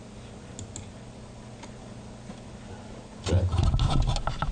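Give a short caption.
A steady low hum.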